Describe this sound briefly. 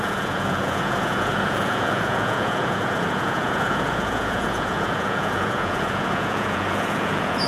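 Bus engines running inside a bus interchange, with a steady drone and a constant low hum.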